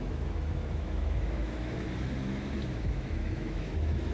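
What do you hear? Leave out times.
Low, uneven rumble of outdoor background noise that swells and fades, with no clear single event.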